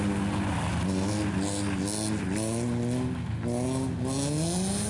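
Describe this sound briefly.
Rally car engine pulling hard through the gears.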